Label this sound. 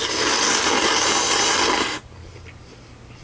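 slurping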